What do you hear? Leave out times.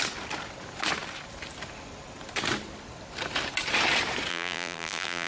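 Machete chopping through brush stems and branches.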